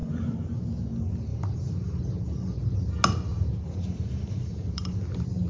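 Silicone spatula folding meringue into batter in a glass mixing bowl: one sharp clink against the glass about halfway through and a few fainter ticks, over a low steady hum.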